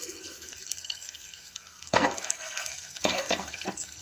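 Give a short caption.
Butter and coconut oil sizzling steadily in a hot aluminium pressure-cooker pan.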